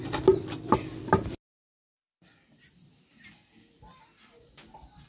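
A long wooden pestle pounding in a mortar: three sharp knocks about half a second apart over a steady low hum, cut off abruptly just under one and a half seconds in, leaving only a few faint ticks.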